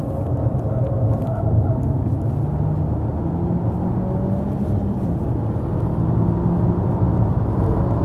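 Car engine and road noise heard from inside the cabin while driving, the engine note rising and falling with speed.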